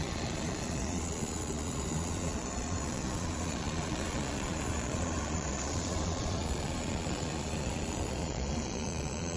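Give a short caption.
Steady aircraft engine noise, an even rushing drone that holds at one level throughout.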